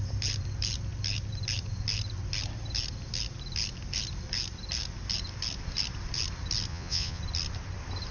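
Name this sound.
ratchet wrench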